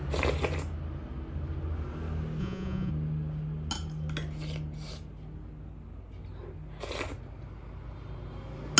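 Plastic spoon clicking and clinking against glass bowls and a plate as food is scooped and eaten, with a quick run of four clicks about halfway and the sharpest clink near the end.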